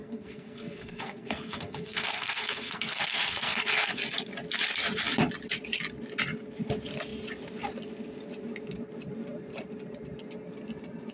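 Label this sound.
paper bags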